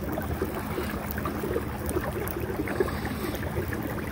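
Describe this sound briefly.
Water gurgling and lapping along the hull of a motor-driven kayak under way, with the motor's steady hum underneath.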